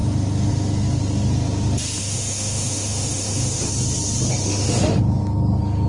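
Electric commuter train heard from inside the carriage: a steady low hum, with a loud hiss of compressed air that starts about two seconds in and cuts off abruptly three seconds later.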